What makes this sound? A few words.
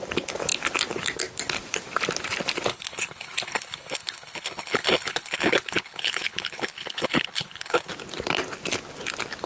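crunching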